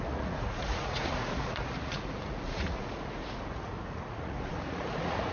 溪邊海水浴場, Jinhu Township - At the beach
At the beach, Sound of the waves
Zoom H2n MS+XY
福建省, Mainland - Taiwan Border, 3 November